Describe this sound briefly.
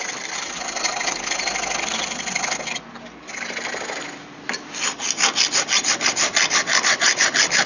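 Metal-on-metal rasping of a round file worked in and out of the bore of a small steel sleeve held in a vise.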